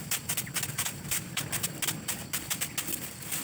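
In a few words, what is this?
plant stems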